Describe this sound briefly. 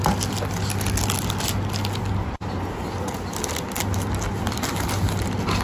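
Clear plastic wrapping crinkling and rustling as a small cardboard earphone box is worked out of it.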